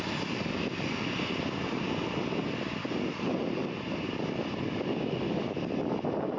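Twin-engine widebody jet airliner's engines at takeoff thrust during its takeoff roll, giving a steady, dense noise.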